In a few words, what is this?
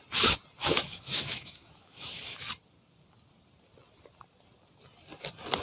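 rustling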